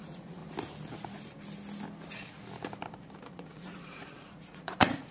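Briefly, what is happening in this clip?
A cardboard product box being opened by hand, its lid lifted off and the paper wrapping and card insert handled: scattered rustling, crinkling and light knocks.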